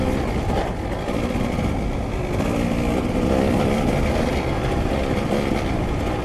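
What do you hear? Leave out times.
Kawasaki KX250 dirt bike engine running under way, its pitch rising and falling as the throttle is worked.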